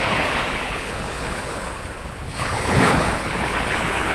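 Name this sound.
ocean waves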